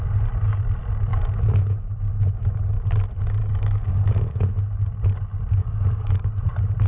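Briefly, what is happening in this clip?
Mountain bike riding down a gravel track: a steady rumble of tyres on the loose surface and wind buffeting the mounted camera's microphone, with frequent rattling clatter from stones and the bike.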